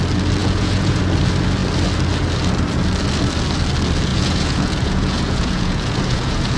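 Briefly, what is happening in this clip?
A car driving on a wet road, heard from inside the cabin: steady tyre hiss and road rumble over a low engine hum.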